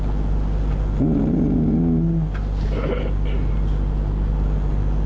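Steady low hum, with a brief murmured voice about a second in.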